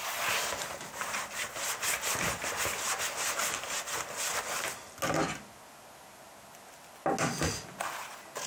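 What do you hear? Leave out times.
Hands rubbing and pressing a glued leather panel flat on a wooden tabletop, a faint scuffing, broken by four short knocks.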